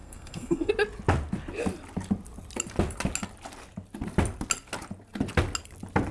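A partly filled plastic water bottle being flipped and knocking down onto a wooden table, amid a fork clinking and scraping in a glass bowl of noodles. Sharp knocks and clinks come at irregular intervals.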